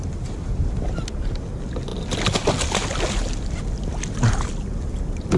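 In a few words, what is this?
water splashing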